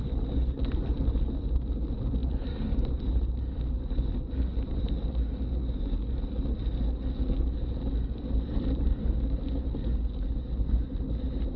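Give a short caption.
Steady wind rumble on an action camera's microphone, over the crunch of mountain-bike tyres rolling slowly up a gravel climb.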